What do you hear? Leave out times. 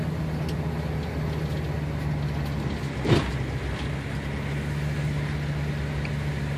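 Vehicle driving on a gravel road, heard from inside the cabin.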